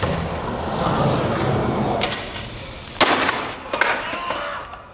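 Skateboard wheels rolling over concrete, then a sharp smack about three seconds in and a smaller one about a second later as the skater bails onto the pavement.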